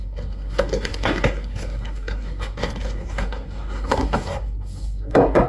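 Cardboard packaging box being torn and pulled open by hand to free a metal trading-card tin: scattered scrapes and taps, with two sharp knocks near the end.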